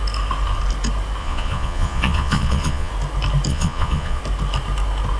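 Computer keyboard typing: faint, irregular keystrokes.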